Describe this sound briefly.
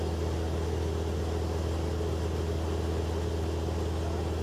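Small propeller plane's engine and propeller running steadily in cruise, heard from inside the cabin as an even, unchanging drone.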